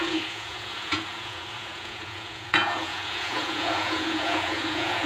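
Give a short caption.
Chopped onions and tomatoes sizzling in hot oil in a steel kadai while a steel ladle stirs them, scraping the pan. Several sharp knocks ring out where the ladle strikes the pan.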